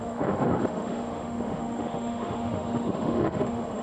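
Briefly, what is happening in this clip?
Steady low engine hum.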